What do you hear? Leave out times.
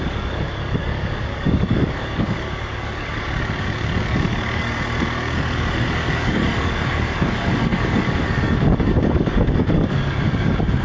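Motorcycle engine running steadily while riding, with wind rushing over the microphone.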